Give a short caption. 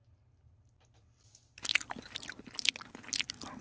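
Kitten chewing and smacking wet canned sardine-and-tuna cat food: rapid, wet, close-up mouth clicks.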